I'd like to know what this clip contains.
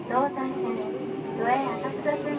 Announcement train accelerating Tokyo japan next station Nihombashi edlarez vsnr
PA Announcement, train accelerating sound recorded inside the wagon, departing Train next station Nihombashi Tokyo japan edlarez vsnr.
announcement, depart, departing-train, japan, next-station, nijonbashi, pa, station, Subway, tokyo, train